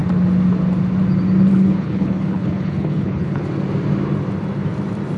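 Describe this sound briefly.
Dirt-track race car engines running practice laps at a distance, a steady drone that swells and fades as the car goes around the oval.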